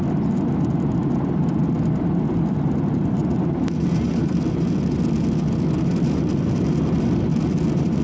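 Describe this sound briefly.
Steady cruise noise inside the cabin of a Boeing 737-800: an even, low rush of airflow and the drone of its CFM56 jet engines.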